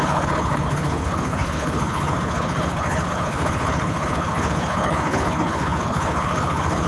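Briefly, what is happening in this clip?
Wheel Horse lawn tractor engine running steadily at an even speed with no revving, sounding in good health after two years of sitting, started without the carburettor being cleaned. Two light clicks come over it later on.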